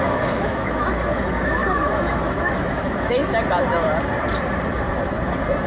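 Arena crowd chatter over the steady rumble of a large vehicle engine as the tracked Megasaurus machine drives across the dirt floor, with a few voices calling out about halfway through.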